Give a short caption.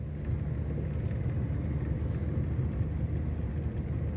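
Two sharp thumps.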